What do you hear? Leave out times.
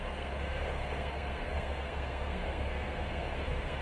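Long-distance passenger train running steadily on the rails, heard from inside the carriage: a continuous low rumble of wheels and car body with a few faint clicks.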